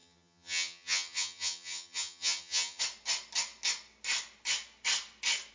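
Butter knife scraping the burnt crust off a slice of toast in quick rasping strokes, about three a second, starting after a brief pause. The toast has sat and cooled, so it is hard and the scraping sounds hard.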